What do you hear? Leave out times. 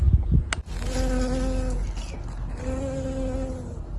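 A bee buzzing in flight.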